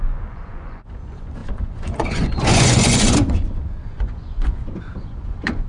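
Hinged side windows of a pickup camper shell being pushed open, with clicks and knocks from the window frames and prop arms. A short, loud rushing hiss comes about three seconds in, over a low rumble.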